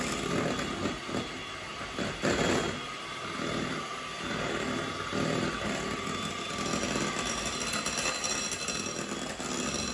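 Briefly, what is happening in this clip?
Handheld electric mixer running steadily, its beaters whipping heavy cream and powdered sugar in a glass bowl toward stiff peaks.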